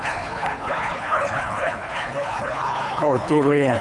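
Several hunting dogs yelping and barking in quick, overlapping short cries. A louder, drawn-out cry about three seconds in stands above them.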